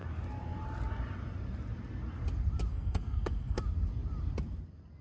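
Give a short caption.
Outdoor ambience.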